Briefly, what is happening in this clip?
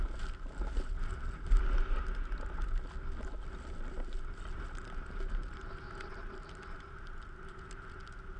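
Wind buffeting the microphone of a camera worn by a rider being towed over snow, with low rumbling gusts, over a steady hiss of the rider sliding over packed snow.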